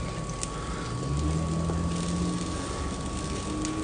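Sweet potatoes and red beans sizzling faintly and steadily in a cast iron skillet, with a small click about half a second in.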